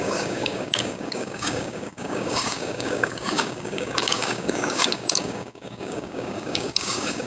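Footsteps walking through lawn grass, a faint irregular crunching and swishing, with a few short clicks, the sharpest about half a second in.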